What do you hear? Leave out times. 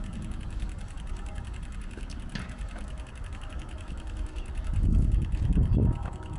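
Low rumbling noise on a handheld camera's microphone while walking outdoors.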